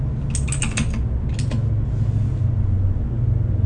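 Computer keyboard keystrokes: a quick run of about half a dozen clicks between half a second and a second in, then a couple more near the middle of the second, over a steady low hum.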